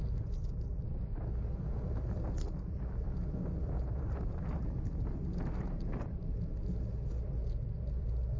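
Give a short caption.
Wind buffeting the microphone of a bicycle-mounted action camera on a fast descent: a loud, steady low rumble, with scattered small ticks and rattles from the bike on the road.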